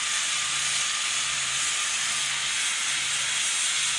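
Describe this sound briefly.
Steady hiss of heavy rain falling on paving and surfaces.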